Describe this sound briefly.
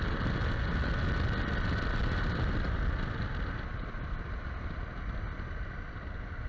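KTM 790 Adventure motorcycle ridden at road speed, heard as a steady wind rush over the camera microphone with engine and road noise underneath.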